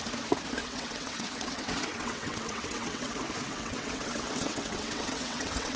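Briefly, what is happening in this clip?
Steady watery hiss of shallow, muddy water being worked by hands digging in the mud.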